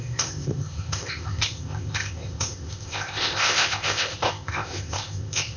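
Close-miked chewing with short wet mouth clicks, and a rustle of the cardboard fry box being handled about three seconds in, over a steady low electrical hum.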